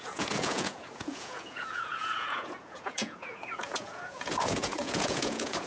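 A hen clucking, with a drawn-out wavering call about one and a half seconds in, amid bursts of rustling feathers and straw as she is set down on eggs in a wooden nesting box.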